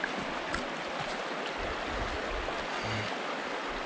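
Shallow mountain creek running over rocks: a steady rush of water.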